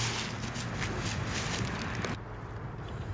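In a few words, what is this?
leaves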